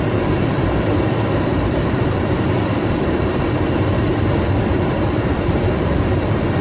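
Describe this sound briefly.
Car heater blower running steadily, air rushing from the vents with an even, unchanging sound.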